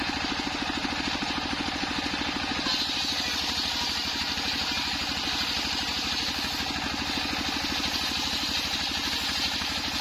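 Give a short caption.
Stationary single-cylinder diesel engine running steadily and belt-driving a circular saw blade, which is ripping through boards of waru (sea hibiscus) wood.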